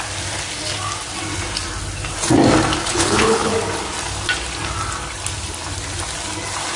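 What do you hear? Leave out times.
Battered corn-on-the-cob pieces deep-frying in hot oil in a wok, with a steady sizzle.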